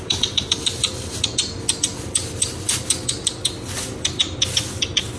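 A person making quick kissing clicks with the lips, several half a second in uneven runs, calling a cat.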